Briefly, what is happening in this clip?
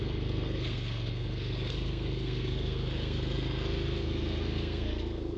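Small motorcycle engine running at low speed, its note wavering slightly as the throttle is eased.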